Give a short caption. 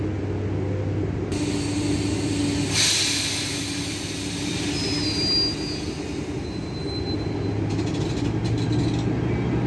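New Jersey Transit commuter coaches rolling slowly past: a steady rumble with a low hum.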